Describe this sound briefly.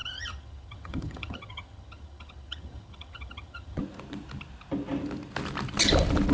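Budgerigar chatter and warbling.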